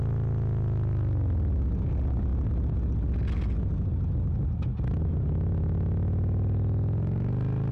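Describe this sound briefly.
Harley-Davidson CVO's Twin Cam V-twin heard from on board the bike.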